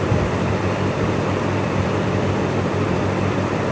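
A steady low machine hum with a constant hiss, unchanging throughout.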